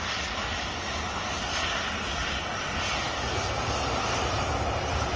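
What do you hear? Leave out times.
Jet engines of a Boeing 737-800 running as it rolls along the runway, a steady jet noise that builds slowly.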